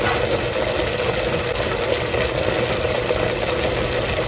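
Cream sauce simmering in a skillet under a glass lid: a faint, steady bubbling.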